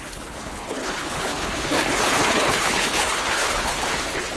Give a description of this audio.
Sound of the waves, Very hot weather, Small port, Pat tide dock, Zoom H6 XY +Rode NT4